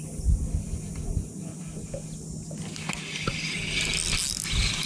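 Spinning reel being cranked to retrieve the lure: a fluttering whir of the rotor and handle starting about four seconds in. Before it come a couple of sharp clicks and some low handling thumps.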